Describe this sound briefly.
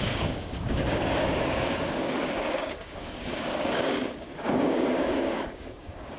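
Heavy wind buffeting the microphone during a fast downhill run, with the hiss and scrape of edges carving on packed snow that swells and fades with each turn.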